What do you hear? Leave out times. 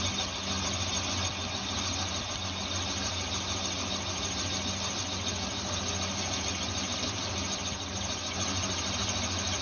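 Metal lathe drilling through a pair of 44 mm steel bar stands, the drill hand-fed by the carriage. A steady motor hum runs under a high squeal from the cutting.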